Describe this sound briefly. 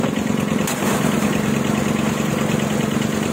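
An engine idling steadily.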